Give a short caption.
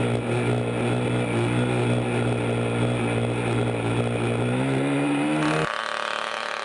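Model boat's small nitro glow engine running flat out.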